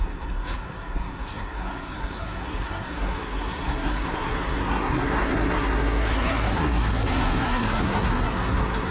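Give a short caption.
A road vehicle passing nearby.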